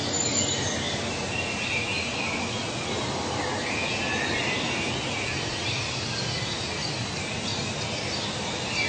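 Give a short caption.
Outdoor nature ambience: a steady background hiss with many short bird chirps and calls scattered throughout.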